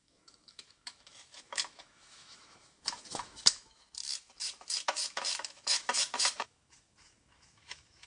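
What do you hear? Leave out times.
Hand ratchet clicking in several quick bursts, with separate clicks between them, as E10 Torx bolts are turned out where the transmission bolts through into the E46 BMW's oil pan.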